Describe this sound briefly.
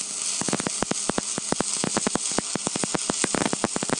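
Stick-welding arc crackling and sizzling steadily on a 70-amp capping run with low-hydrogen rods.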